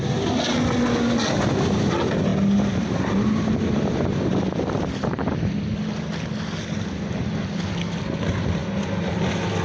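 Race powerboats' engines droning as the boats pass at speed, the pitch shifting slightly, with heavy wind buffeting the microphone.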